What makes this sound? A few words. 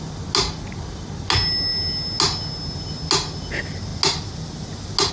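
metronome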